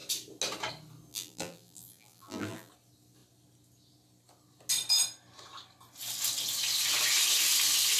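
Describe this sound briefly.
Dishes and cutlery clinking and clattering.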